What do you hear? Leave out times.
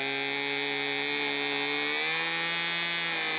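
Poulan Pro PP4218A 42cc two-stroke chainsaw engine running at idle while its carburettor screws are turned with an adjusting tool.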